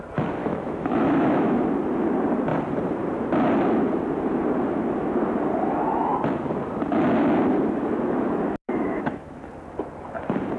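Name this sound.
fireworks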